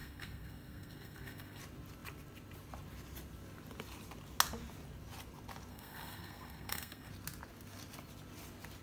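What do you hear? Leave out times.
Wilted banana leaf rustling and crinkling as hands fold it into a parcel.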